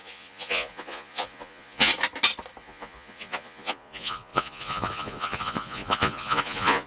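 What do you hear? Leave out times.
Plastic casing and metal parts of a word processor being handled and set down on a workbench: irregular clatters, clicks and knocks.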